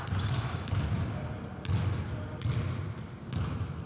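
A basketball being dribbled on a hardwood gym floor: a run of unevenly spaced bounces.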